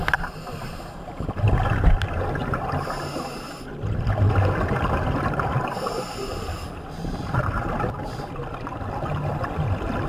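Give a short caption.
Scuba diver breathing through a regulator, heard underwater.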